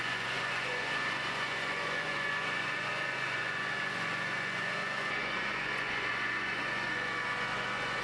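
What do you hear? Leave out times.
Walker riding mower with grass catcher running steadily, its engine under a loud high whine, a noise called hideous.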